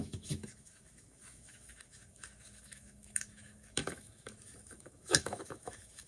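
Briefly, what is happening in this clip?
Handling of a plastic air-filter cover and foam air filter on a small two-stroke engine: a few sharp plastic clicks and knocks.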